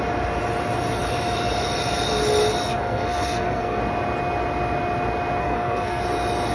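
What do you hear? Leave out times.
Wood lathe running with a steady whine as a turning tool cuts a long, thin curly cherry spindle.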